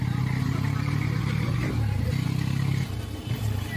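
Honda SP motorcycle's single-cylinder engine running at low road speed, heard from the rider's seat, easing off briefly twice with the throttle.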